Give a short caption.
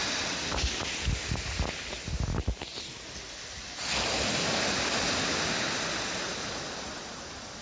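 Sea waves breaking and washing up the shore, the rushing surge swelling and fading several times.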